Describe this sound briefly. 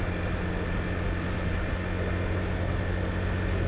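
Husqvarna Svartpilen 401's single-cylinder engine through its stock exhaust, cruising at a steady speed on the motorway.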